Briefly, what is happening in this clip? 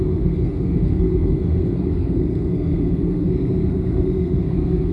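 Jet airliner taxiing, heard from inside the passenger cabin: a steady low rumble of the engines at taxi power and the aircraft rolling along the taxiway.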